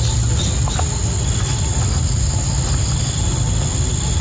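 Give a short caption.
Insects buzzing steadily at one high pitch over a low rumble.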